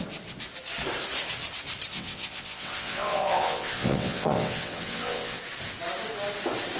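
Sandpaper rubbed back and forth by hand on the wooden kayak hull in quick regular strokes, about six a second. A single sharp knock is heard about four seconds in.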